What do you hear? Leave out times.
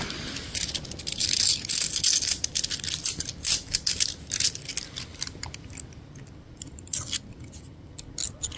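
50p coins being handled and sorted by hand.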